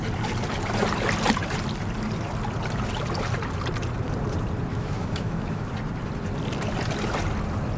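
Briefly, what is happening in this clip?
Steady wind on the microphone over small waves lapping at the shore, with a couple of brief splashes as a dog moves in the shallow water.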